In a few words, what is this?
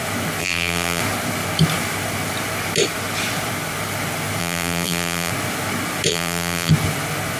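computer mouse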